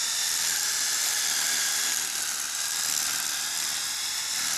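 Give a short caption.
Power drill fitted with a grass-cutting attachment, running steadily at high speed as it cuts grass, giving a continuous high-pitched whine.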